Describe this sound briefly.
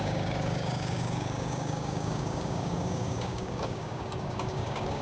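Motorcycle running on the road, its engine hum and road noise steady, with other traffic around it.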